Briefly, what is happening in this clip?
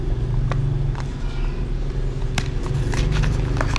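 Light clicks and knocks of a clear plastic tub being handled on a plastic cutting board.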